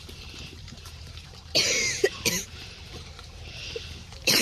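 Grey langurs giving short harsh calls in two bursts, the first about one and a half seconds in, the second, louder one near the end.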